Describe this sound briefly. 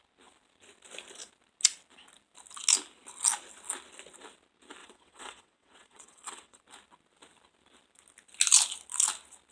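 A person biting into and chewing crunchy food close to the microphone.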